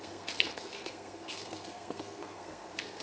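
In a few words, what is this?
kitten paws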